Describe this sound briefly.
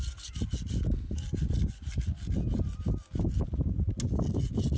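A machete blade scraped back and forth across a stone in repeated strokes: the blade being sharpened on a rock.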